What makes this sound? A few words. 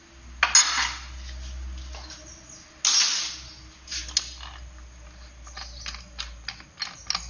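air blow gun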